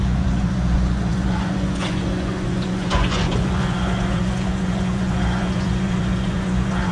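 Steady hum of the live-bait tanks' water pumps with running, trickling water, and a brief knock about three seconds in.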